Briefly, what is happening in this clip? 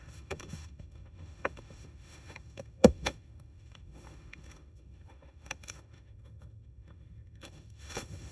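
An axe striking a log at irregular intervals, chopping off the bark, as sharp knocks with scraping and rustling between.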